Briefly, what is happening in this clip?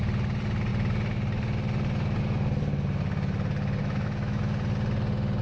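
Engine of a motorized wooden river boat running steadily under way, a constant low hum, with water splashing and rushing along the hull.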